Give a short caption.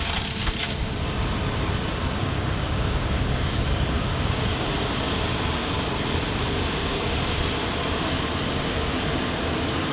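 Steady loud rumble and hiss of running machinery.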